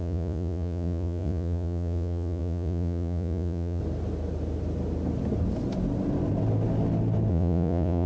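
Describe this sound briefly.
Car engine and road noise heard from inside the cabin.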